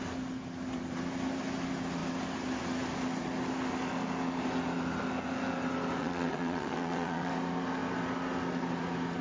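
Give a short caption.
Motorboat engine running under way at a steady speed, a constant low drone, mixed with wind buffeting the microphone.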